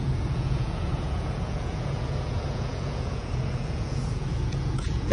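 Ford F-350 Super Duty pickup's engine idling, heard from inside the cab as a steady low rumble, with a faint click near the end.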